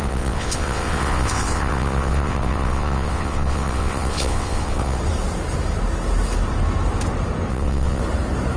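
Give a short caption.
Steady low rumble of road and engine noise inside a car as it drives and slows into a parking lot.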